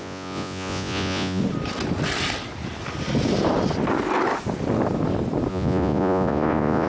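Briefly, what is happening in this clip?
Wind buffeting the microphone in uneven gusts.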